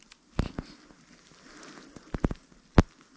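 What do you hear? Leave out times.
Irregular sharp clicks and taps close to the microphone against a quiet, still background.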